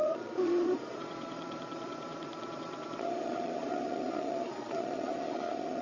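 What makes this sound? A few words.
3D printer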